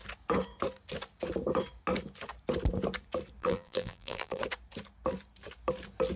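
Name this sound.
mortar and pestle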